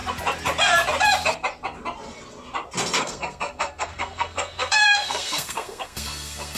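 Backyard chickens clucking and calling, with two louder calls that stand out, one about half a second in and another about five seconds in.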